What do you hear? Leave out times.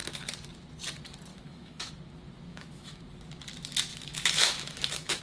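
Foil wrapper of a Topps Chrome trading-card pack crinkling as it is handled and opened, with cards rustling in hand.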